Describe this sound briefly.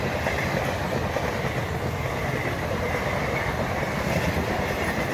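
WAP7 electric locomotive's horn sounding one long blast.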